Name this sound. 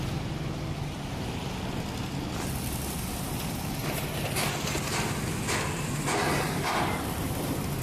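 road traffic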